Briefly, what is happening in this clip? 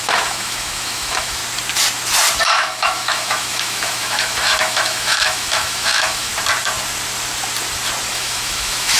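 Knocks and clicks of tools and workpieces being handled.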